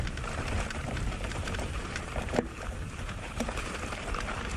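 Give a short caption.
Mountain bike descending a rough track: tyres rolling and rattling over loose stones, with wind rumbling on the microphone and scattered sharp knocks.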